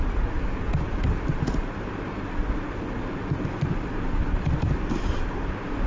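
Computer keyboard being typed on slowly: a handful of separate keystrokes at irregular intervals, correcting and extending a line of text.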